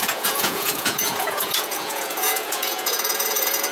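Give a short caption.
Irregular small clicks and scrapes of a knife tip and fingernails picking a stencil off a rusted steel saw blade.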